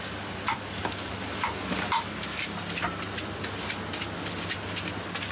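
Green fruit being cut and shredded by hand with a serrated julienne shredder: a string of short, sharp scraping strokes at irregular intervals, over steady street background noise.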